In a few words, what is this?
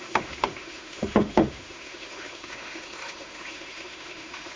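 hammer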